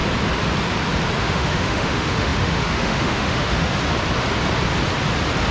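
Waterfall and fast-flowing stream water rushing: a steady, even noise with no breaks.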